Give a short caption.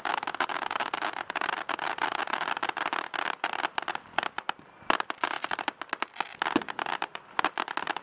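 Aerial fireworks display: a dense, continuous crackling and popping of bursting shells.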